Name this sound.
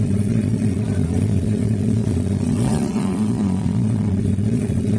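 motorcycle engine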